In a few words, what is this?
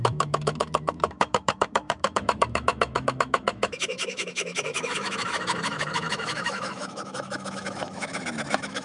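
hand saw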